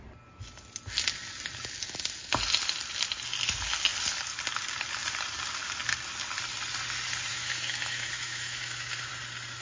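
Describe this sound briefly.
Food sizzling in a hot frying pan.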